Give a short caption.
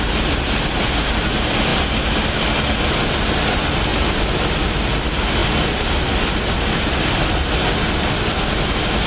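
Steady cockpit noise of a KC-135 Stratotanker in flight: engine and airflow noise, heaviest in the low end and unbroken throughout.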